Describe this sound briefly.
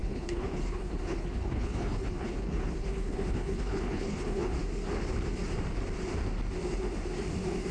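Seoul Subway Line 2 train running, heard from inside the carriage: a steady rumble of wheels on rail with a steady hum, and a few faint clacks.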